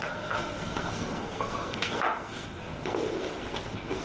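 Spinal joints cracking during chiropractic thoracic adjustments: a quick run of sharp pops at the start, a louder crack about two seconds in, and another about a second later.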